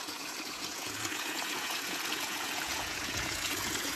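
Spring water pouring steadily from a pipe spout into a stone trough, splashing and churning in the basin.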